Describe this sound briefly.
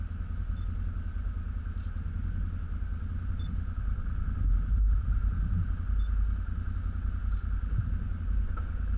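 ATV engine running at low speed with a steady low rumble.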